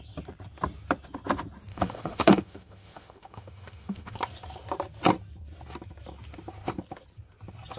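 Hand tools and metal parts clicking and knocking irregularly while an oil filter housing is being refitted. The loudest knocks come about two seconds in and again about four and a half seconds in, over a low steady hum.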